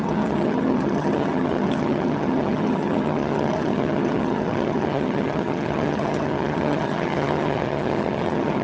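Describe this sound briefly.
Steady road and engine noise heard inside a moving car's cabin at highway speed.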